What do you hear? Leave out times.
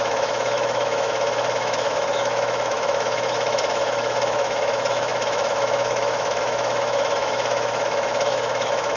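Cine film projector running steadily, its motor and film-advance mechanism making a constant mechanical clatter.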